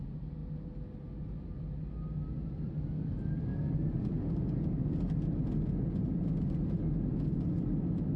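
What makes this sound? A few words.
jet engine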